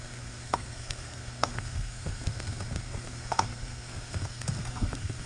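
Irregular clicks of a computer keyboard and mouse, a handful of separate keystrokes and clicks, over a steady low electrical hum.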